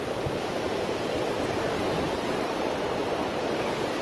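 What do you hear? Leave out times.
Ocean surf breaking and washing up the beach, heard as a steady rush of water.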